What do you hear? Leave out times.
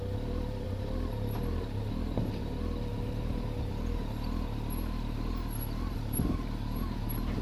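Kawasaki ZX-12R's inline-four engine running steadily at low speed, with small knocks now and then.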